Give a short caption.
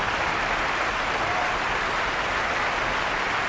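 Sustained applause from a large concert-hall audience, steady and dense throughout.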